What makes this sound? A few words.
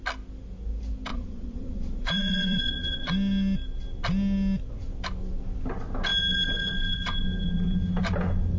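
phone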